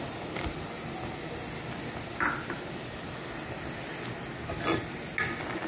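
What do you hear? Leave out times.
Pot of onion, tomato and green chili soup base bubbling on the stove with a steady sizzling hiss. A few short sharp clicks stand out.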